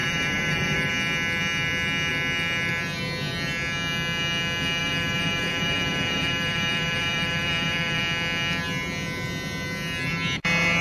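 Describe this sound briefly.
Electric hair clippers buzzing steadily as they cut short hair.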